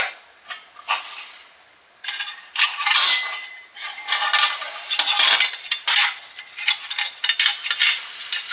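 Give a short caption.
Pressed-steel and plastic parts of a 1970s Tonka toy dump truck handled and taken apart by hand: irregular clinks, taps and rattles of thin metal pieces, in short clusters with brief pauses between.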